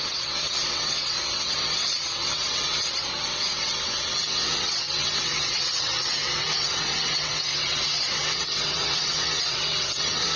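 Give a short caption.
A backpack brush cutter's Honda GX four-stroke engine runs continuously under load while the blade cuts through thick brush and vines. Its pitch wavers up and down as the blade bites into the growth.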